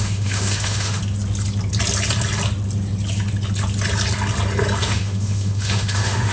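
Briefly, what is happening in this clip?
Kitchen tap running into a stainless steel sink as soaked quinoa is rinsed, the water pouring through a steel mesh strainer into a bowl, with a steady low hum under the flow and a few clicks of the strainer.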